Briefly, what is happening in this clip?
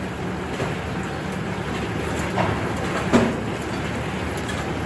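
Circular sawmill head saw and log carriage running steadily.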